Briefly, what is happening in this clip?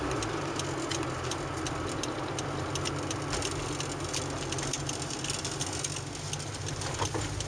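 A moving car's engine and road noise heard inside the cabin, steady and low, with frequent light ticks and two sharper clicks late on.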